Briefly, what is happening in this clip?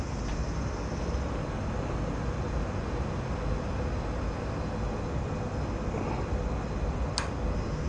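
Steady low rumble and hum of kitchen background noise.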